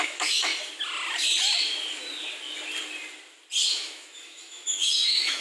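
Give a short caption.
Javan myna calling.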